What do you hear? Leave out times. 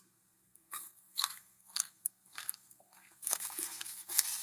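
Chunks of microwaved Argo cornstarch being chewed.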